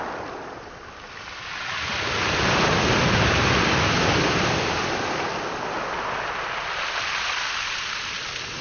內埤灣, Su'ao Township - sound of the waves
Sound of the waves, At the beach
Zoom H6 MS+ Rode NT4
28 July 2014, 15:20